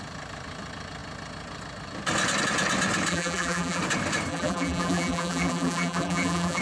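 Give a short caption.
Kubota tractor engine running while it pulls an old pull-type combine harvesting rice, the combine's threshing machinery clattering and rattling.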